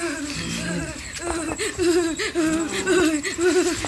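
People laughing: quick, repeated pitched bursts of voice that grow louder about one and a half seconds in, mixed with some talk.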